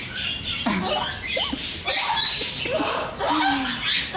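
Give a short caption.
Small parrots chirping and squawking in quick, short calls scattered throughout, with a few low sliding tones mixed in.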